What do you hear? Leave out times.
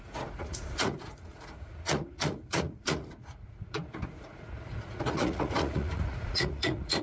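Hammer striking a chisel along the painted steel edge of a truck cab frame, chipping off old paint.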